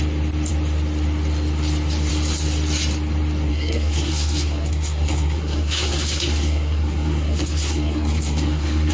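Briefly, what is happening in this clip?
Weight plates and a bar in plastic wrap being handled and lifted out of a cardboard carton: scattered clinks, knocks and plastic crinkling.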